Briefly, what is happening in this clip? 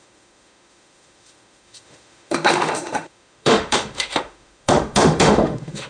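Metal tools and steel bolts clinking and knocking on a wooden workbench in irregular bursts.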